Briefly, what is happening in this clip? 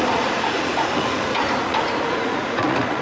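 Caterpillar 336 hydraulic excavator's diesel engine running as it loads a tipper truck.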